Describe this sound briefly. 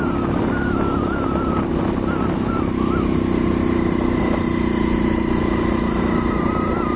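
Motorcycle engine running steadily under way.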